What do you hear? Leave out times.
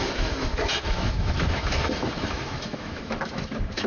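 Irregular knocks and clinks of a brass sediment sieve being handled over a metal pail, over a steady low rumble.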